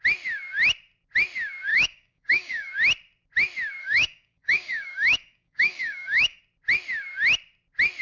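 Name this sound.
tone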